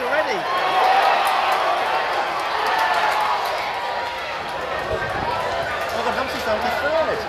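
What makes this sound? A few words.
race car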